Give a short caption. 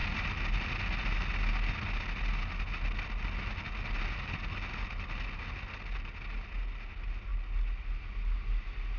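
Wind rushing over a camera mounted on the outside of a moving vehicle, mixed with tyre and road noise and a steady low rumble.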